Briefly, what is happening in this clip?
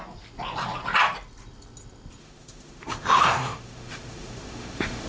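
Dogs play-fighting: corgis and a larger short-coated dog growling on and off, broken by several sharp barks.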